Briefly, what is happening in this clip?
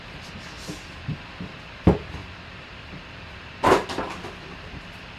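A metal trading-card tin handled on a tabletop.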